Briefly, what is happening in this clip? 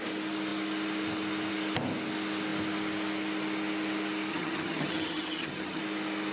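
Dust extractor running steadily through its hose, a constant motor drone with airflow hiss, with a few light knocks of wood pieces being handled.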